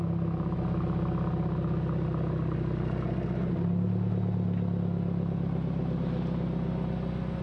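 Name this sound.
car engine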